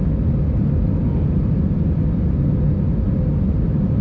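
Steady low rumble of an Airbus A320-232's IAE V2527 engines and airflow heard inside the passenger cabin, with a faint steady hum above it.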